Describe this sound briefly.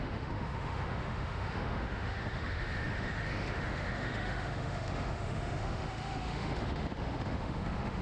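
Race cars running on a circuit, engines revving up and down over a steady low rumble.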